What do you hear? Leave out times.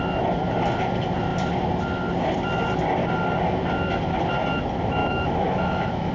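Steady rumble of heavy construction machinery, with scattered metallic clanks and knocks.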